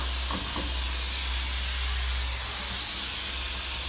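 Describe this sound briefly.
Steam cleaner hissing steadily as its floor nozzle is worked over a hard floor, with scattered light clicks and knocks from the nozzle and wand.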